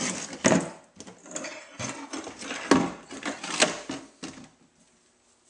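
Thick plastic juice jug being handled and lifted: a run of rustles and sharp plastic knocks, the loudest about three seconds in, stopping about four and a half seconds in.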